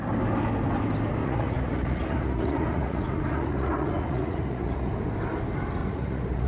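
Steady low rumbling background noise outdoors, starting just after the beginning and running on evenly with no distinct events.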